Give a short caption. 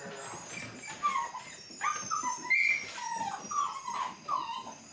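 Belgian Malinois puppy whining and yipping in a rapid run of short, high calls that often fall in pitch.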